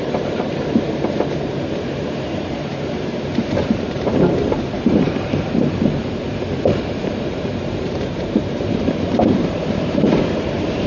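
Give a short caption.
Car cabin noise while creeping forward in a queue of traffic: a steady running hum with irregular knocks and thumps scattered through most of it.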